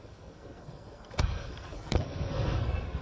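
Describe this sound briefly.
Aerial firework shells bursting in a display.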